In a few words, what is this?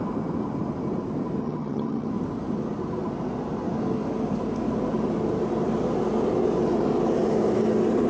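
bicycle ride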